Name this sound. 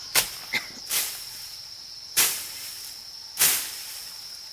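machete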